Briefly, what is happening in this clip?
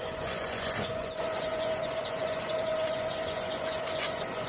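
Chicks peeping faintly in many quick, short chirps, over a steady thin tone, with a few brief clicks as metal rods are handled.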